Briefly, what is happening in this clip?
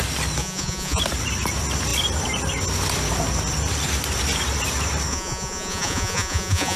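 Insects chirring steadily in a vegetable field, with scattered clicks and rustles as eggplant leaves brush past.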